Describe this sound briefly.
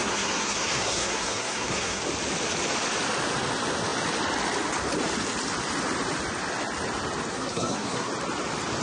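Surf washing and foaming over seaweed-covered shore rocks.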